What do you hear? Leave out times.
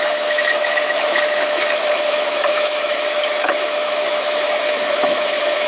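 Shower running: water spraying from the showerhead onto the tub and tiles, a steady hiss with a steady tone through it and a few small knocks.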